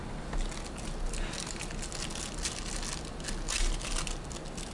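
Trading-card hobby box being opened and its plastic-wrapped card packs handled: faint crinkling and rustling of the wrappers, loudest about three and a half seconds in.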